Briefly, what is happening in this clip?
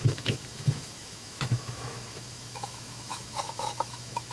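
Small, scattered clicks and taps from handling a plastic dropper bottle of water and a paintbrush on a workbench.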